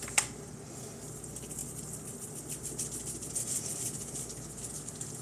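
Crappie and bluegill fillets frying in butter in a pan, a steady fine crackle, with a single sharp click about half a second in.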